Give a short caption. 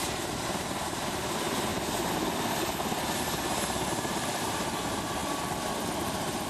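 Eurocopter EC135 helicopter's turbines winding down on the pad after landing, with the main rotor still turning: a steady engine rush under a whine that falls slowly in pitch throughout.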